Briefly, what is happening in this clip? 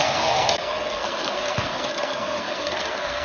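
Garden-scale model steam locomotive and coach running along the track: a steady mechanical whir with many small clicks from wheels on the rails, loudest as it passes close.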